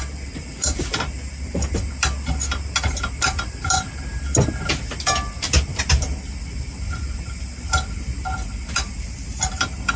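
Irregular light clicks and crackles of rice and curry frying in a pan, over a steady low hum, with a few faint short high-pitched notes from about three and a half seconds in.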